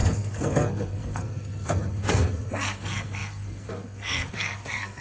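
A metal baking tray with a wire rack being slid out of an oven and lifted, with scrapes and knocks of metal on metal; the loudest knock comes a little past two seconds in.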